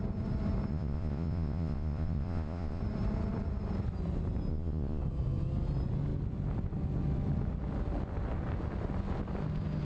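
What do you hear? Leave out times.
DJI Phantom quadcopter's electric motors and propellers humming, heard from the GoPro mounted on the drone, the pitch shifting up and down several times as the motors change speed, over a steady rush of wind on the microphone.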